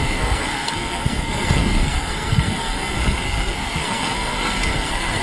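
River raft crew paddling forward: paddles splashing and river water rushing around the raft, with a few soft low knocks.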